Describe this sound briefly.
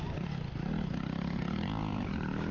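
Stark Varg electric motocross bike being ridden.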